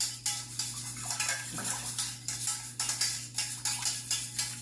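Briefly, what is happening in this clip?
Wire whisk beating instant vanilla pudding and milk in a stainless steel mixing bowl, a quick, continuous run of metal clicks and scrapes against the bowl.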